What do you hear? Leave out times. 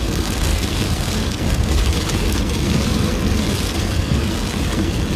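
Heavy rain beating on a car's windshield and roof, heard from inside the moving car, over a steady low rumble of tyres on the wet road.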